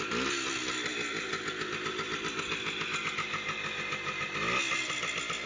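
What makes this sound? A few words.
motorcycle engine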